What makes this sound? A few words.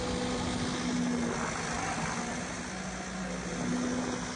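excavator engine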